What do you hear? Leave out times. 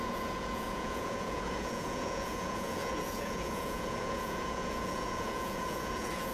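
Locomotive running along the track, heard from inside the cab.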